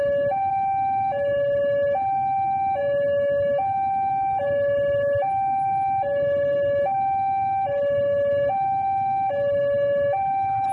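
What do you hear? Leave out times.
Railway level-crossing warning alarm sounding its loud two-tone high-low signal.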